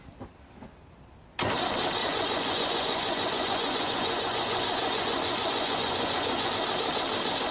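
Tractor starter motor cranking the engine for about six seconds, starting abruptly one and a half seconds in and cutting off near the end. The engine turns over without firing because the stop control is out, and the cranking load pulls the battery down to about 9.8 volts.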